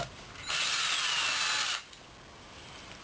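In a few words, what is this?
cordless drill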